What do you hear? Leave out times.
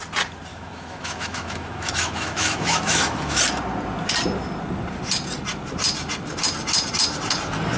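Hand scraper scraping and clicking in short, irregular strokes between the wooden slats of a bench, clearing out leftover finish and debris after sanding.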